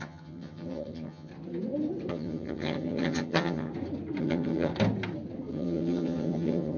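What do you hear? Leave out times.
Many domestic pigeons cooing together in a loft, their calls overlapping continuously.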